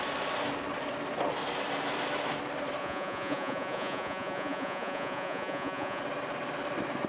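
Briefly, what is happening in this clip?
Huron NU3 milling machine running under power, its motor and drive giving a steady mechanical whine. A higher hiss comes and goes several times over it.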